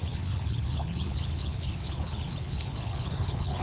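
Open-air ambience: a steady low rumble and a steady high-pitched drone, with faint quick chirping calls.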